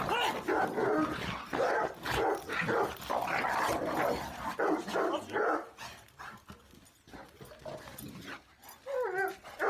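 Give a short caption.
Dogs barking and yapping in a rough tussle, the barks coming thick and fast.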